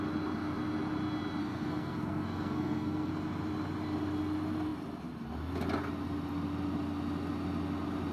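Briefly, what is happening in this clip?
Electric drive motors and gearboxes of a Huina RC wheel loader whining over a low hum. They start and stop several times, and the pitch glides up and down at each start and stop as the toy drives and works its arms.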